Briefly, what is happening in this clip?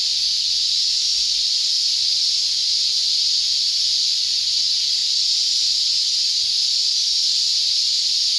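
Steady, high-pitched chorus of insects, an unbroken shrill drone.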